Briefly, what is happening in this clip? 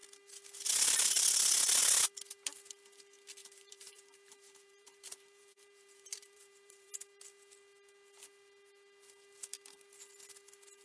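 Balsa wood parts being handled and sanded by hand at a workbench: light scrapes and knocks.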